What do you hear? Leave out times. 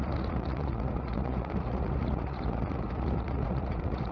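Motorcycle cruising at steady highway speed: a constant rush of wind and road noise mixed with the engine, unchanging throughout.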